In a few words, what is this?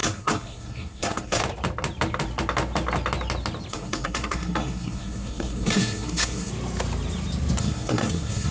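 hammer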